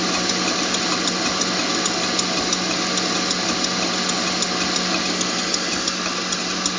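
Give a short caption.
Electric stand mixer whisking egg whites and sugar into meringue, its motor and balloon whisk running steadily in a steel bowl.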